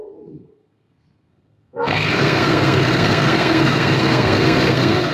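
Sewing machine running steadily at speed, stitching a seam as fabric is fed under the needle. It starts about two seconds in, after a short handling sound and a moment of dead silence.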